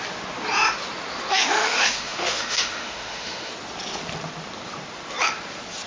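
Domestic cat meowing in a quick run of short calls, then once more near the end, while being offered tuna. A single sharp click comes about two-thirds of the way through.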